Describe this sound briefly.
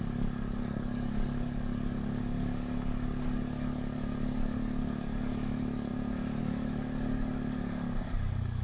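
Yamaha Cygnus scooter's single-cylinder engine running steadily while riding.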